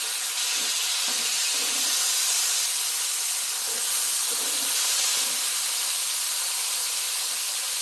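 Kingfish steaks and chopped garlic, ginger, scallion and chili sizzling in hot oil in a frying pan: a steady, even hiss.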